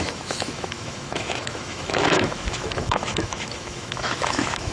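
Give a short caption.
A few sharp light taps and clicks among soft rustling.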